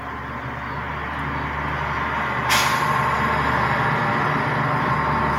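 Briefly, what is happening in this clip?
Strong wind gusts with heavy rain.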